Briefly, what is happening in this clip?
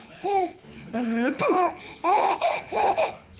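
Four-month-old baby laughing in a string of short, high-pitched bursts, each with a rising and falling pitch, about eight of them.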